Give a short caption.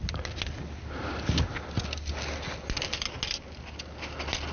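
Tent pole sections clicking and rattling as they are fitted together: a series of irregular sharp clicks over quiet handling noise.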